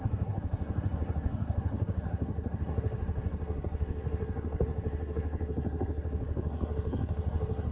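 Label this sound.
helicopter rotor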